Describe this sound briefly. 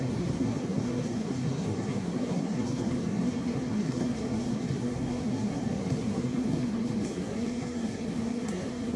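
Steady machinery hum.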